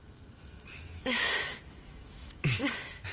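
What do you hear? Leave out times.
Comic fart noises.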